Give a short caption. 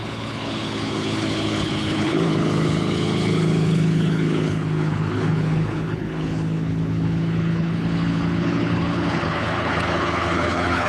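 Old Eastern Bloc vehicles driving past one after another: a fire engine, a Škoda sedan, motorcycles and a Trabant.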